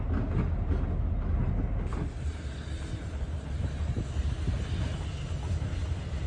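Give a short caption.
Canadian Pacific Kansas City diesel locomotives passing close by, a low engine rumble with the sharp clicks of wheels going over the rail.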